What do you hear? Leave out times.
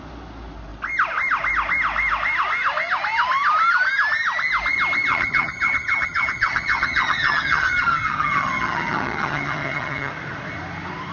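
MFB Pumper 3 fire engine turning out.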